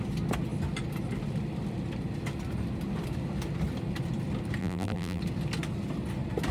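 Steady low rumble inside the cabin of an Airbus A321 taxiing slowly, its CFM56 engines at idle, with scattered light clicks.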